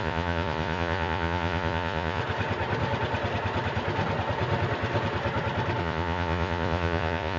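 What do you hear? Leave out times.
Small wooden fishing boat's engine running steadily at an even speed.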